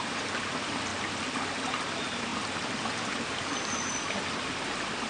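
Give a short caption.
Shallow rocky stream running over stones, a steady rush of flowing water.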